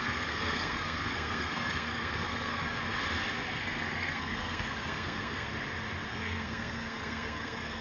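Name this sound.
ATV engine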